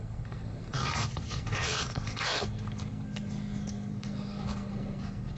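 Paper being worked against a clear plastic ruler on a cutting mat: three short scraping strokes close together about a second in, with small taps and rustles of paper around them.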